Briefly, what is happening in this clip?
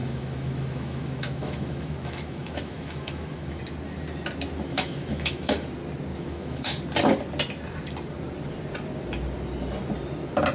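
Irregular metallic clicks, clinks and knocks of hand tools and loose parts while an HID lighting ballast is dismantled and components are levered and cut off its circuit board.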